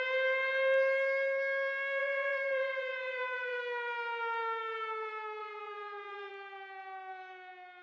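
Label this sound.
siren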